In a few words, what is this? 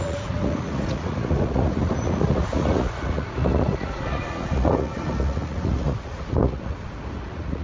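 traffic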